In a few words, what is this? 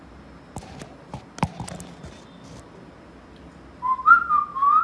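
parrot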